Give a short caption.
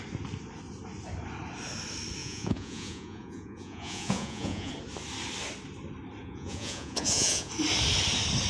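German Shepherd puppy playing and biting at a person's trouser legs, close to the microphone: breathy snuffling and hissing noises in irregular bursts.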